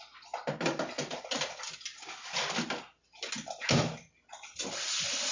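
Clatter of a baking tray and rack being loaded into a countertop air fryer oven, a sharp snap about three and a half seconds in as its door shuts, then a kitchen tap running steadily into the sink.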